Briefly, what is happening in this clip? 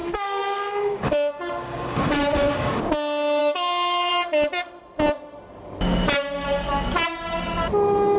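British diesel locomotive two-tone air horns played as tunes: many rapid short toots switching between high and low notes.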